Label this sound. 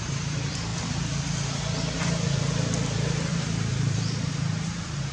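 engine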